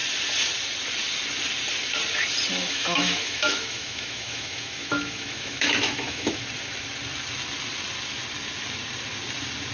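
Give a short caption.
String beans and pork belly sizzling as they stir-fry in a stainless steel wok over a gas flame, with a utensil stirring and scraping through them and knocking against the pan now and then.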